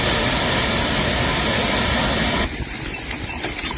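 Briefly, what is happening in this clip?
Mountain river rushing over boulders.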